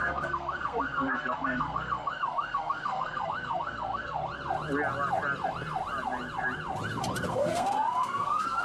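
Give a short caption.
Police car siren in a fast yelp.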